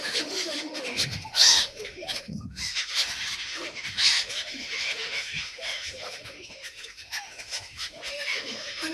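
A flock of gulls calling and squawking, many short overlapping calls, with a louder sharp call about two seconds in.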